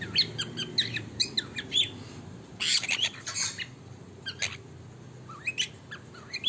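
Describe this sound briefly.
A mixed cage of small parrots (sun conures, cockatiels and budgerigars) squawking and chirping in shrill clusters of rapid calls, with short lulls in between.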